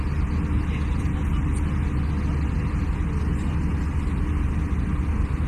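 Steady cabin noise of an Airbus A320-family jet airliner in cruise, heard from inside the cabin beside the wing: engine and airflow noise over a deep, even hum, with a faint steady tone.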